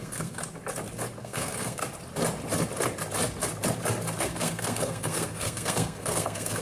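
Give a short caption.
LG front-loading washing machine drum turning wet towels with its door open: the motor hums steadily while water sloshes in the drum.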